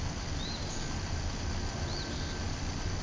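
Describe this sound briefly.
Outdoor ambience.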